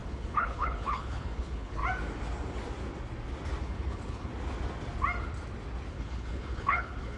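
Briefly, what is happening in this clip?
Freight train of tank cars and covered hoppers rolling slowly past with a steady low rumble.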